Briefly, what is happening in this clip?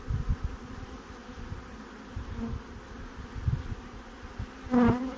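Honey bees humming steadily from an open hive crowded with bees. A few brief knocks from the wooden hive frames being handled.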